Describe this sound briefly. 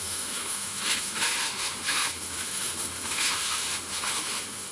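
High-pressure water jet from a hose spray nozzle blasting a motorbike and wet tiles: a steady hiss that surges again and again as the jet sweeps across surfaces, over a low steady hum.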